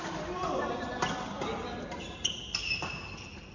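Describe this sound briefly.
A badminton doubles rally in a large, echoing sports hall: a series of sharp racket strikes on the shuttlecock at irregular intervals.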